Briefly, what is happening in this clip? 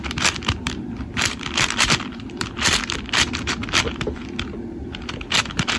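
Plastic layers of a QiYi X-Man Shadow V1 M magnetic 6x6 speedcube, lubricated with silk, clacking as they are turned in quick runs of clicks with short pauses between runs.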